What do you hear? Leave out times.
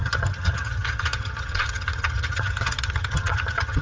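Fire-ground noise: a steady drone over a low rumble, broken by scattered sharp knocks and crackles.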